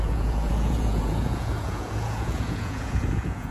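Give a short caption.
Road traffic on a city street heard from a moving bicycle, with vehicles passing.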